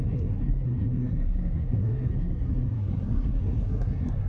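Wind buffeting the microphone of a camera carried on a moving bicycle: a loud, unbroken low rumble.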